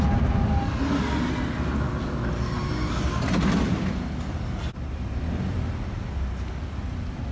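Hyundai Elantra sedan driving slowly into a service bay, a low steady running rumble with a louder swell about three and a half seconds in.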